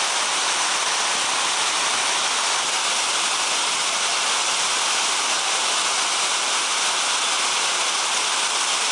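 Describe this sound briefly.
Steady rushing of water flowing over a low concrete ledge.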